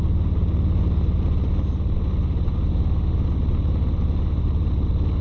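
Harley-Davidson Road Glide's V-twin engine running at a steady cruise, its exhaust pulsing evenly without revving up or down, under a haze of road and wind noise.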